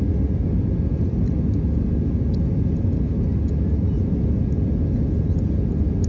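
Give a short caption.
Jet airliner cabin noise heard from a window seat over the wing: a steady low roar of engines and rushing air, unchanging in level.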